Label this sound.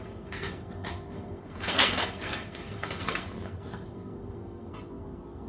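kitchen utensils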